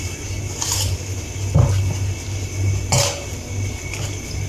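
A plastic utensil stirring and pressing wet, soaking dried fumbwa leaves in a stainless steel bowl, with about four sharp clicks and knocks against the bowl, the loudest about one and a half seconds in. A steady low hum runs underneath.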